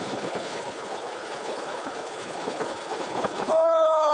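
Steady rush of river water pouring over a weir, with wind on the microphone. About three and a half seconds in, a loud, steady pitched tone starts and holds.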